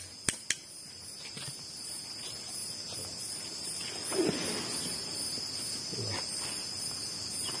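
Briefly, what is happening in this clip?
Night-time crickets chirping in a steady high-pitched trill.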